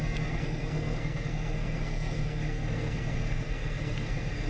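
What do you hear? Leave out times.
Sportbike engine running at low revs as the bike rolls slowly, its note sinking gradually.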